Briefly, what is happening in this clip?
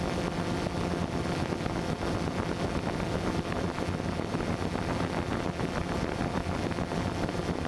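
FPV quadcopter's motors and propellers whirring steadily, with a faint low hum, picked up by the camera on board the drone.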